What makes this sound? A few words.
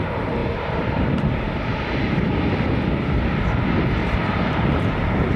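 jet engine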